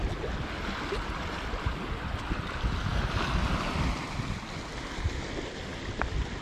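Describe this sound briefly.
Small sea waves lapping against a stone embankment wall, with wind blowing on the microphone.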